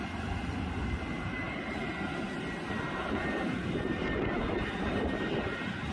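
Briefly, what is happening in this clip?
Jet airliner's engines growing louder as it nears: a rumble.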